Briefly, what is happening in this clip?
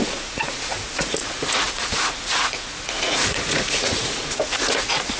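Leather boat shoes moved about on a foot, making irregular soft taps, knocks and scuffs.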